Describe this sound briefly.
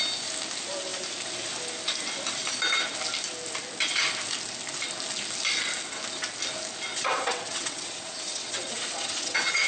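Food sizzling on a hot teppanyaki iron griddle, with frequent short clicks and taps of metal spatulas working on the plate.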